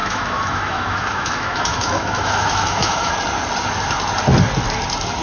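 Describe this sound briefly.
Whole fish grilling on a wire rack over a gas burner.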